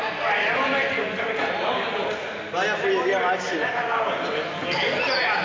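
Many young people talking and calling out over each other in a large sports hall, with a few short knocks of balls bouncing on the floor.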